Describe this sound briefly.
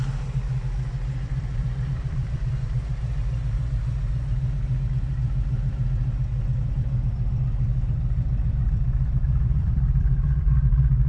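Chrysler Valiant Charger's V8 idling steadily.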